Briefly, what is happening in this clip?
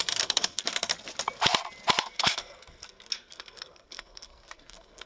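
Airsoft guns firing.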